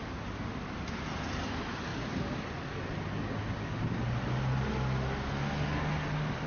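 Busy city street traffic: a steady mix of car engines and road noise. From about four seconds in, a nearby engine's low hum comes up and gets louder.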